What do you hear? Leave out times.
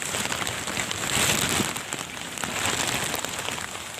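Rain falling steadily onto the water of a narrow ditch and the grassy bank: an even hiss with many small drop ticks.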